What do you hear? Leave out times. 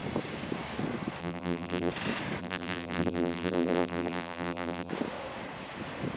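Freight train of boxcars rolling past at close range.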